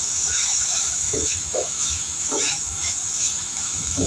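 A wooden spatula stirs and scrapes chopped onions and ginger around a dry iron kadhai, dry-roasting them with no oil, in a few faint irregular strokes over a steady hiss.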